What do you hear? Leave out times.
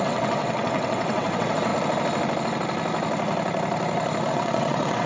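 Electric drill driving a hole saw through a metal tube in a homemade tube notcher.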